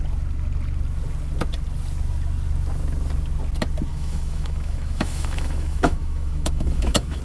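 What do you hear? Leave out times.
A boat motor running steadily, a low even hum, with a few sharp knocks and clicks on top.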